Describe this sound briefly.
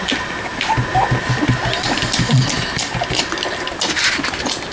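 Three-week-old puppies grunting and squeaking softly, with many small scattered clicks.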